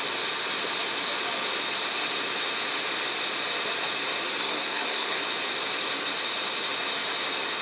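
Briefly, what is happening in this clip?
Steady din of a passenger ferry's engine while under way, heard from the open-sided passenger deck, with a strong even hiss over it and no change in level.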